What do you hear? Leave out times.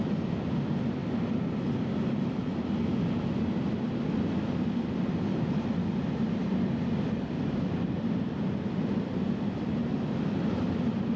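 Freight train of Lotras rail tank wagons rolling steadily past: a constant noise of steel wheels running on the rails, strongest in the low range, with no change in pace.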